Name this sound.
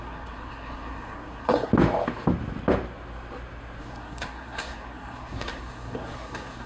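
knock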